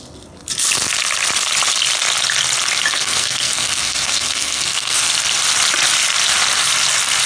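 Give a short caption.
Sliced onions and dried red chillies dropped into hot oil in a kadhai.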